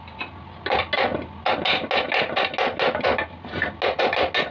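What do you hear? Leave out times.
Metal engine parts of a Honda GX390 clicking and clattering as they are handled and the piston is worked out of the cylinder.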